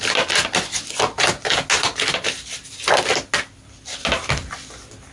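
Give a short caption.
A deck of tarot cards being shuffled in the hands.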